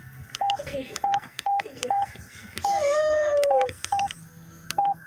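Samsung SGH-A117 keypad tones: about eight short, identical beeps, each with a key click, as the buttons are pressed at an uneven pace to move through the menus. In the middle a louder, drawn-out, wavering voice-like sound lasts about a second.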